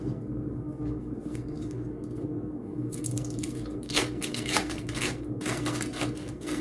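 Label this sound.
plastic wrapper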